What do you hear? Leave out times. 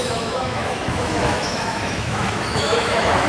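A basketball bouncing on a gym floor, with indistinct voices of players and spectators echoing around a large gym.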